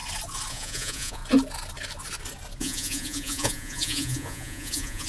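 Manual toothbrush scrubbing teeth in quick back-and-forth strokes, with a single knock about one and a half seconds in.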